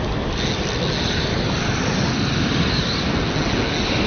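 Steady rushing noise of wind on the microphone and surf on the shore, even in level throughout.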